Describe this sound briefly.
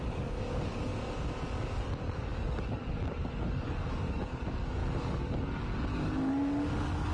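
Yamaha MT-07 parallel-twin engine running under heavy wind noise. The engine note rises briefly several times as the bike accelerates.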